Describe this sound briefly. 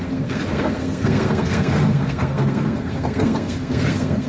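Diesel engines of a Hyundai tracked excavator and a dump truck running steadily, with frequent metallic clanks and clattering of broken rock as the excavator digs and loads stone.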